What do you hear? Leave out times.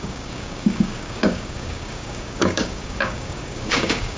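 Scattered sharp clicks and knocks of a hand-lever shotgun-shell press and its steel crimping dies as a plastic shell is set in and star-crimped.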